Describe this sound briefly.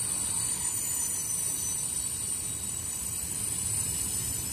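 Freight train of Eanos open bogie wagons rolling past at low speed.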